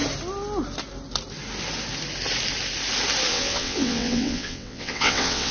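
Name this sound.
grass rustling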